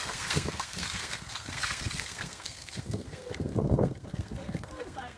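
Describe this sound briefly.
Ice water splashing and sloshing in a plastic barrel as a person sits down in it and more water comes over her.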